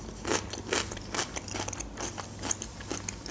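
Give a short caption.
Close-miked chewing of food.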